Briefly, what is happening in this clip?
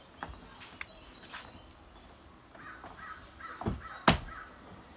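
A crow cawing in the background, with a few sharp knocks or smacks.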